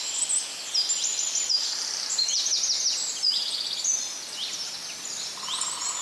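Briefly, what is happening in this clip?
Songbirds chirping and trilling, many short overlapping calls throughout.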